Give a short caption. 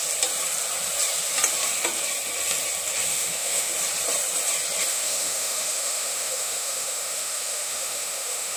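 Onions, green chillies, curry leaves and ground coconut-spice paste sizzling in oil and ghee in a stainless-steel pressure cooker, stirred with a steel spoon that clinks and scrapes against the pan.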